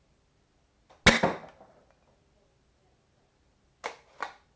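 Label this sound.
Nerf blaster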